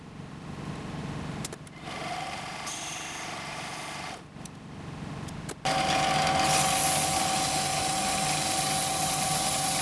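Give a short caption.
Small metal lathe running while a cutting tool turns a brass blank.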